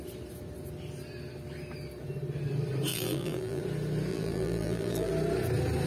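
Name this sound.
motor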